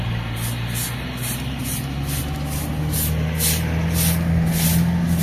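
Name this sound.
broom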